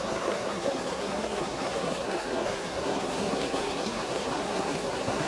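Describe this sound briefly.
Small creek running over rocks.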